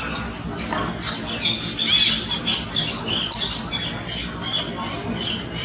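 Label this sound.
animal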